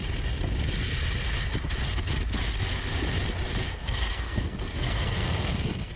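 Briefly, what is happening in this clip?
A ski running over packed snow, heard through a camera mounted on the ski itself: a continuous rumbling scrape with a hiss on top, with brief dips now and then.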